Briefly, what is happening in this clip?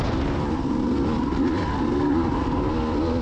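Two-stroke enduro motorcycle engine running at low speed on a rough stony track, its pitch wavering up and down with the throttle.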